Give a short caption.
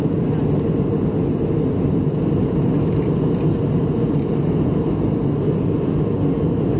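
Steady cabin noise of a jet airliner in flight: engine and airflow rush heard from a window seat. It is deep and even and does not change in level.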